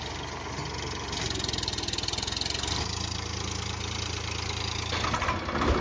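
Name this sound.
tractor engine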